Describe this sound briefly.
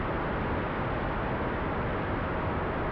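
Loud rushing wind noise on the onboard camera of a HobbyZone SuperCub RC plane in flight, with the hum of its brushless electric motor and propeller underneath.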